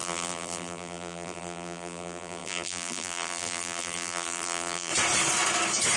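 Candlenut shell-cracking machine running with a steady mechanical hum, while cracked candlenuts and shell pieces rattle out of its metal chute. The clattering grows much louder about two and a half seconds in.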